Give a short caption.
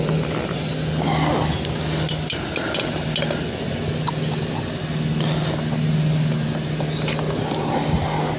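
Side cutters snipping through copper refrigerant tubing where it leaves a refrigerator compressor.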